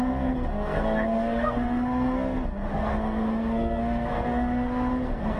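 Rally car engine accelerating, heard from inside the cabin: its pitch climbs steadily through each gear, dropping at an upshift about two and a half seconds in and again near the end.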